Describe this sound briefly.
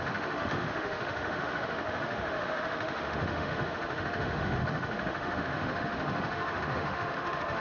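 Two-wheel walking tractor's single-cylinder diesel engine running steadily under load while its cage wheels churn through flooded paddy mud and water.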